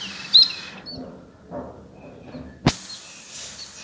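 Small birds chirping in short, curling calls in the first second, over a faint outdoor background. About three seconds in there is a single sharp click, the loudest sound.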